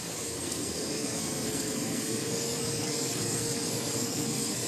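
Water taxi's motorboat engine running steadily under way, with a steady hum that rises slightly in pitch about a second in, over a constant rush of water and wind.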